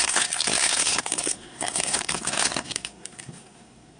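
Foil wrapper of a hockey trading-card pack crinkling as it is handled. The crinkling is dense for about the first second and a half, then comes in scattered crackles that stop about three seconds in.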